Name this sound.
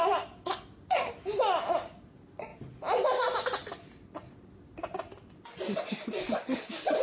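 baby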